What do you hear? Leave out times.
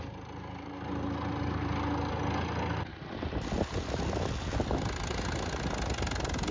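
An old Belarus tractor's diesel engine running steadily as the tractor drives over a field, heard from the driver's seat.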